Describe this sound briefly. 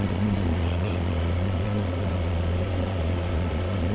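Varimixer commercial mixer running steadily with its gear housing open: an even motor-and-gear hum. The drive has a new bearing, shaft and belt, and the owner judges it okay now.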